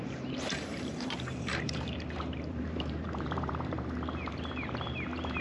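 Fishing reel being cranked to retrieve a topwater chopper lure: a fast, even ticking from about three and a half seconds in. Birds chirp in short falling notes throughout, and there is one sharp click or splash about half a second in.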